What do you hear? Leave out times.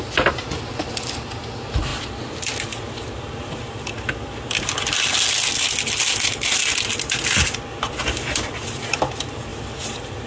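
Hands unpacking a cardboard pistol box.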